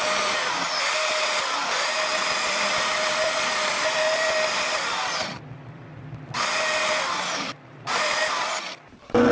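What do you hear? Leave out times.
Bandsaw cutting a wooden knife handle scale: a steady machine run with short breaks.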